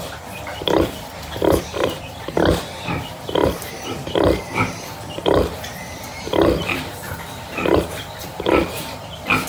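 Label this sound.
pig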